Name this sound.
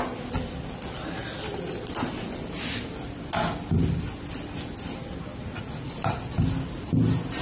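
rolling pin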